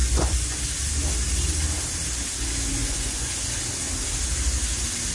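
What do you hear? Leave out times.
Aluminium pressure cooker on a gas flame hissing steadily as steam escapes from its valve under pressure.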